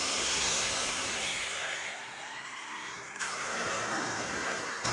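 Firework motors burning with a loud, continuous rushing hiss as they drive a pumpkin rig on a skateboard. About three and a half seconds in the hiss steps up louder, and a sharp bang comes near the end.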